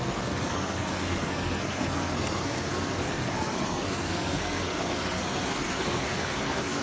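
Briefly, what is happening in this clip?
Stainless-steel French fries production line running: a steady hiss over a low machine hum, unchanging throughout.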